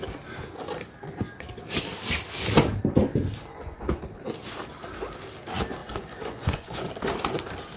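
Cardboard packaging rustling and scraping as a box is opened by hand: the outer sleeve slid off and the lid lifted. Irregular scrapes and rustles, loudest about two and a half seconds in, with a sharp scrape near the end.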